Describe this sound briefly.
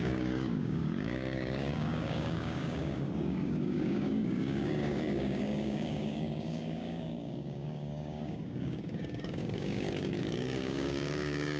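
Several dirt bike engines on a motocross track, revving up and down as the bikes ride past close by, their pitches overlapping.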